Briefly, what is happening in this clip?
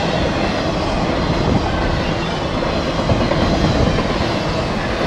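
Empty Union Pacific intermodal freight cars rolling past at close range: a steady rumble and rattle of steel wheels on rail, with clickety-clack over rail joints and short high squeals from the wheels here and there.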